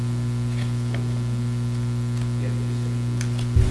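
Steady electrical mains hum in the courtroom's microphone and recording system, with a single low thump near the end.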